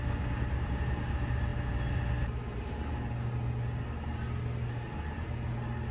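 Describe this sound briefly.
Steady low rumble and hum of a large machine shop with machinery or ventilation running, with a few faint clanks now and then.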